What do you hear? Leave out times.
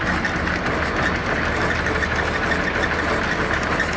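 Tractor engine running steadily and driving a homemade wood chipper through its PTO shaft: an even, continuous mechanical drone with no change in speed.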